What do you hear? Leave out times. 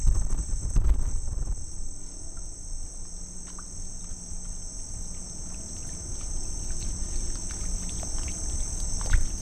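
Dense chorus of insects shrilling steadily at a high pitch, crickets among them.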